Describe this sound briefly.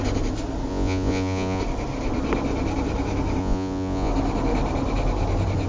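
Caran d'Ache Luminance colored pencil rubbing on paper in repeated back-and-forth shading strokes.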